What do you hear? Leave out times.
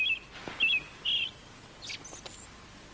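Small songbird chirping.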